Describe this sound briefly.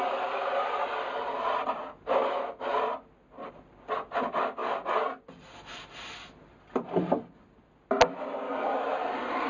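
A piece of wood dragged back and forth across a flat wooden jig surface, scraping in several long strokes and shorter ones, with two sharp knocks. This is a check for screw heads standing proud of the surface.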